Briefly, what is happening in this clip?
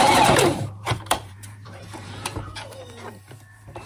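Electric sewing machine stitching a seam in short runs.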